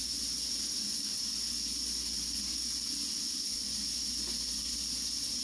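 Kitchen faucet running steadily into the sink, an unbroken hiss of pouring water.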